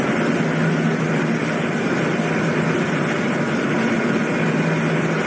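Steady drone of the 1,509-ton car ferry Sazan under way: a low, even engine hum with the rush of churning wake water along the hull.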